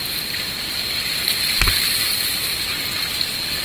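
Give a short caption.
Whitewater rapids rushing, a steady hiss of moving river water heard from a kayak being paddled through them.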